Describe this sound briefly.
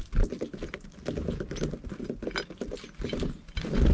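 Great tits and blue tits pecking at fat balls on a ceramic plate: rapid, irregular tapping and clicking, with a few louder low thumps.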